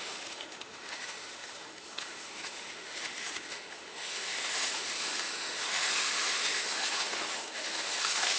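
Tall grass rustling and brushing against a camera carried low through it, a steady crackly hiss that gets louder about halfway through.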